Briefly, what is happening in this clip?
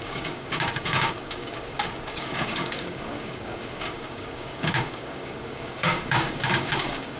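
Metal fork clicking and scraping against the wire-mesh tray of a Farberware air fryer oven as chicken drumsticks are prodded and turned over. The clicks come irregularly.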